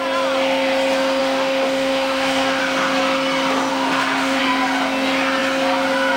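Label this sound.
machinery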